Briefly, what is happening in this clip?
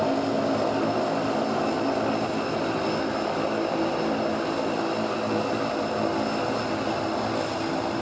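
Cessna Caravan floatplane's Pratt & Whitney PT6A turboprop running steadily as the plane taxis on the water, slowly fading.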